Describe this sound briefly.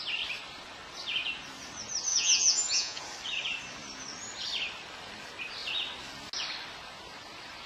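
Songbirds on the lakeshore calling.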